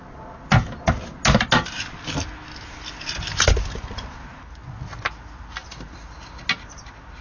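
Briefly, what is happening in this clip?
Do-it-yourself build sounds.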